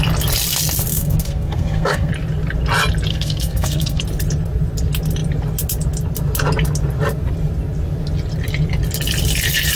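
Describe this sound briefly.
Red-hot 5160 spring-steel knife blade quenched in oil: loud sizzling and bubbling that slowly eases, with scattered pops, as the blade hardens.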